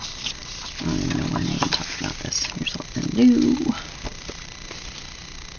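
Wordless murmured vocal sounds from a woman: a low, rough drawn-out grumble about half a second in and a short hum a little after the middle. Faint clicks and paper rustles from handling sticker sheets lie under them.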